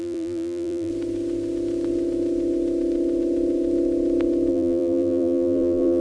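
Soundtrack drone: a low sustained tone with a fainter higher tone above it, swelling slowly louder. Near the end a third, higher tone comes in, and a few faint clicks lie over it.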